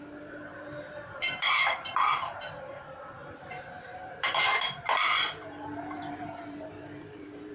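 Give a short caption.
A spoon scraping and tapping against a non-stick frying pan as minced meat is served out of it onto plates.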